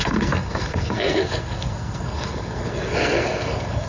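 A young goat's hooves knock on a wooden pallet ramp several times in quick succession as it steps up, then a soft rustle near the end as it noses at hay on the boards.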